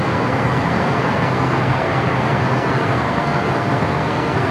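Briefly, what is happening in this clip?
Steady city road traffic noise.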